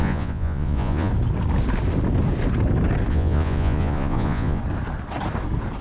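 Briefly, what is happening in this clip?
Downhill mountain bike ridden fast over rough trail: wind buffeting the microphone in a steady low rumble, with frequent knocks and rattles from the bike over the ground.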